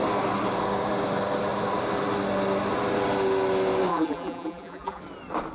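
MOOSOO upright vacuum cleaner running steadily, then switched off about three and a half seconds in, its motor whine falling in pitch as it spins down. A single sharp click follows near the end.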